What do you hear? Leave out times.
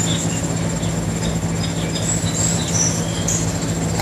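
Outdoor garden ambience: a continuous high, fast-pulsing insect trill over a steady low hum, with short high chirps scattered through.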